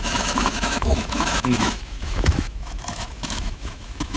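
Knife blade shaving and scraping the end of a green, bark-covered pole in rough strokes over the first two seconds, with one dull knock about two and a half seconds in and more scraping near the end.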